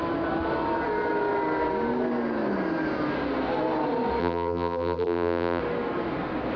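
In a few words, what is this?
race car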